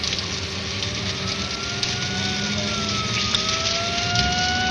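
Steady hiss of water spraying onto a wet road, with a car's engine note gliding slowly and rising over the second half as it comes closer.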